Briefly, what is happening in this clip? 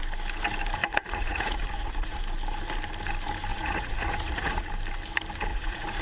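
Mountain bike rolling over a loose gravel trail, picked up by a camera mounted on the handlebars: a continuous rumble of tyres on stones with constant rattling clicks from the bike and mount.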